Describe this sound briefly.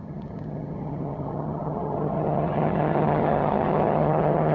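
GAZ-69 jeep's four-cylinder petrol engine running as it drives up a dirt road, growing steadily louder as it comes closer, with tyre and road noise.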